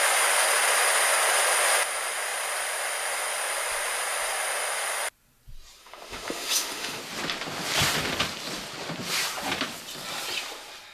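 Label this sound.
TV static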